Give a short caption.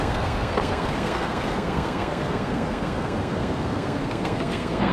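Steady rushing of river whitewater, with a couple of brief knocks.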